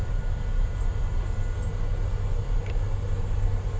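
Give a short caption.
Steady low rumble of a moving vehicle, heard from inside its cabin.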